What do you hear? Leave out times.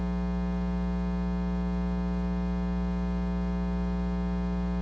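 Steady electrical mains hum with a buzzy edge, unchanging in pitch and level.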